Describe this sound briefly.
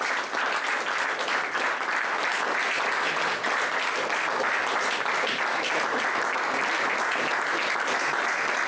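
An audience applauding steadily, many people clapping at once.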